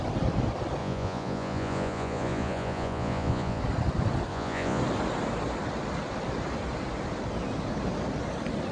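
Small sea waves washing onto a sandy beach in a steady rush, with wind buffeting the microphone.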